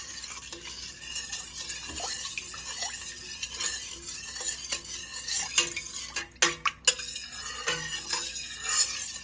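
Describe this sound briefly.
Metal ladle stirring coconut milk in a stainless steel pot: the liquid swishes as the ladle scrapes and clinks against the sides and bottom, with a few brief breaks.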